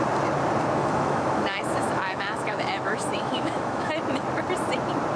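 Steady jet airliner cabin noise in flight, the even rush of airflow and engines. A woman's short, high-pitched wordless vocal sounds come in about one and a half seconds in.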